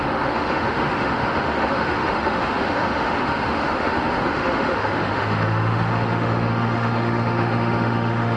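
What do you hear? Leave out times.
Steady in-cabin drone of a light single-engine propeller airplane's engine and propeller in a descent, heard through the cockpit.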